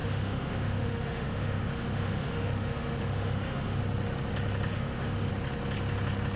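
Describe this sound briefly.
Compact tractor engine running steadily at idle.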